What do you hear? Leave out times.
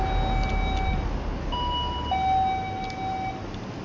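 Wind and road traffic noise heard while riding an electric scooter.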